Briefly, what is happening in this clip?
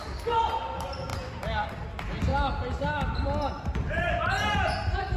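Basketball bouncing on a hardwood gym floor amid voices shouting and calling out across the court, in a large gym hall.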